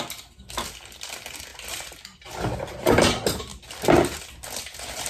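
Plastic wrapping crinkling as small wrapped power-plug adapters are handled. The sound comes in stretches, with a longer burst about two and a half seconds in and a sharp, louder one about a second later.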